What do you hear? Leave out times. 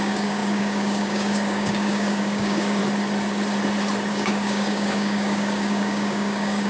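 A steady low hum with a hiss behind it, and a few faint taps of a knife against a plastic cutting board as raw fish is sliced.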